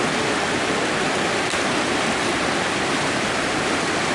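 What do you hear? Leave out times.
Steady rushing of a snowmelt mountain creek and waterfall.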